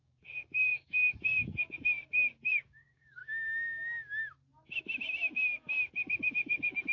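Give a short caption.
A person whistling.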